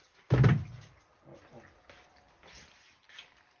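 A single heavy thud about half a second in, dying away quickly, followed by faint scattered knocks and rustling.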